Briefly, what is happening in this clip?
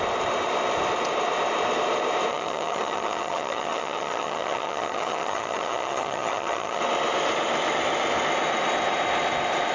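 Radio-controlled model fire trucks running: a steady, even whir of small motors with an engine-like drone, unchanging throughout.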